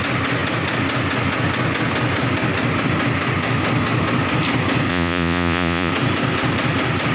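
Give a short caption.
HMT 2511 tractor's diesel engine idling steadily, an even, unbroken chugging.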